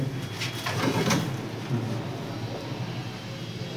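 Low murmured voices, loudest right at the start, with a few sharp light clicks in the first second and a half as a carrom striker is set and adjusted on the board's baseline.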